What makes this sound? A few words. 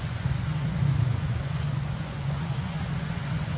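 engine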